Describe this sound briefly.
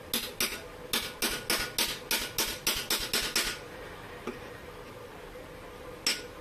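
Small hammer tapping a steel drift to drive a new ball bearing into its seat in a ceiling fan's end cover: sharp, light metallic taps. There are two taps.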